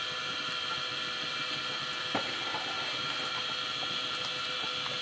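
Steady hiss and hum of a gas stove with a pot of rice, lentils and vegetables simmering on it, and one light knock about two and a half seconds in.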